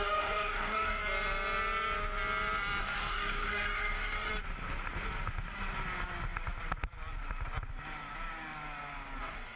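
80cc two-stroke shifter kart engine at high revs, its pitch climbing slowly, then dropping sharply about halfway through. After that the revs run lower and uneven, with a couple of sharp cracks, and near the end they waver up and down.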